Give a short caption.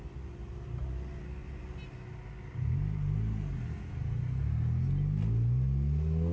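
Honda car's engine and aftermarket muffler exhaust heard from inside the cabin.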